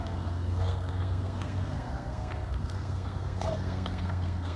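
A steady low rumble of outdoor background noise, with a few sharp pops of tennis balls struck by rackets, the clearest near the end.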